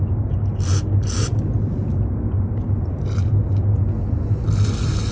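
Aerosol brake cleaner sprayed through a thin straw nozzle into a NOx sensor in four short hissing bursts, the last and longest near the end, flushing carbon out of the sensor. A steady low hum runs underneath.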